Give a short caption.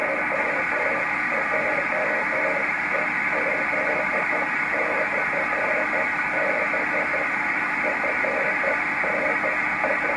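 N1JEZ 10 GHz beacon received by rain scatter off a storm cell, demodulated in upper sideband: a mid-pitched tone keyed on and off in Morse code over steady receiver hiss.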